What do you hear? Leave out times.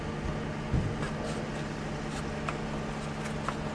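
Steady low machine hum in the background, with a few faint clicks and taps as parts are fitted back into a car's engine bay.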